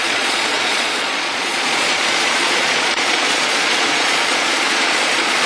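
Steady, even noise of oil distillation plant machinery running, with no distinct tones or knocks.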